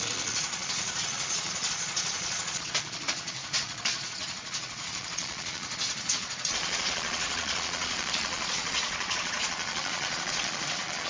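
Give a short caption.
An engine running steadily with a rapid, even pulse.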